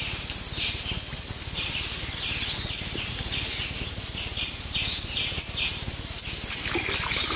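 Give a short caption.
Insect chorus: a steady high-pitched drone with many short chirps repeating over it.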